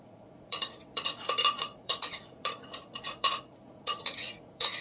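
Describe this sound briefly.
A metal utensil clinking and scraping rapidly against an upturned blender jar, knocking out the last of a thick beetroot marinade.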